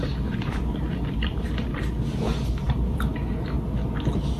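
A person chewing a mouthful of soft, cheese-covered fries, with faint mouth clicks every half second to second. One sharper click comes right at the start.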